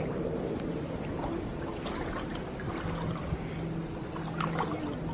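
Water sloshing as a bare foot dips and moves in shallow pool water, over a steady low hum.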